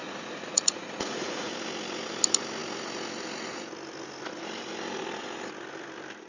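Electric scroll saw running steadily, its reciprocating blade cutting an inside triangular opening in a board, until it cuts off suddenly near the end. Two quick double clicks, like mouse clicks, sound over it about a second and two and a half seconds in.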